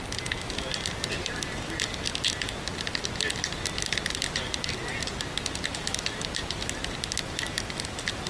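Wood campfire of split logs crackling, with irregular sharp pops, a few of them louder.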